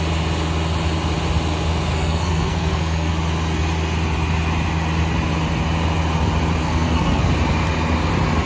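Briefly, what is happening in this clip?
Tractor engine running steadily at a constant speed.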